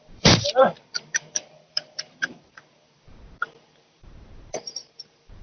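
A loud sharp click about half a second in, then a quick run of short sharp ticks, about eight over the next two seconds, fading into faint low rumble.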